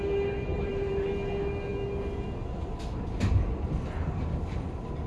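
Y500 series train running through a tunnel, heard from the gangway between cars: a steady rumble under the electric traction motors' whine, which holds one pitch and then stops about two and a half seconds in. A couple of sharp wheel knocks come about three seconds in.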